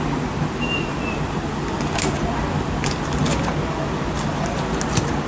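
Kitchen scissors cutting through a slab of fried fish cake: a handful of sharp snips and clicks, the loudest about one and a half seconds in.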